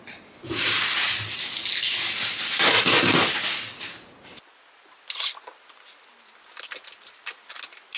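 Cat-food packaging being torn open: a long tearing rasp, loudest a little before halfway, followed by crinkling and light clicks as it is handled.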